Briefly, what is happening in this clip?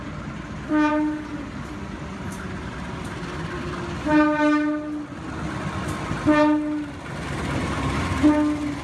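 CC 203 diesel-electric locomotive sounding its horn in a series of blasts, some long and some short, about six or seven in all, as it arrives hauling a passenger train. Under the horn runs the steady rumble of the train rolling past, with wheels clacking over the rail joints.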